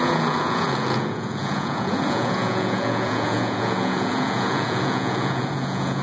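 Monster truck engines running steadily at low revs, a continuous low engine note with little change in pitch.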